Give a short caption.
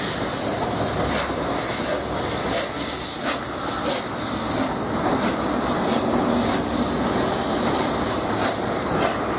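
Peppercorn A1 three-cylinder steam locomotive 60163 Tornado moving slowly past: steady hissing steam and wheels clicking over the rails.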